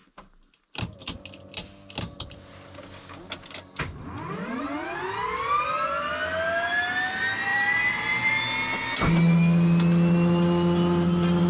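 Bell 206 helicopter's Allison 250 turbine engine being started: a few clicks, then from about four seconds in the starter whine rises and levels off. About nine seconds in a sharp click is followed by a step up to a louder steady hum.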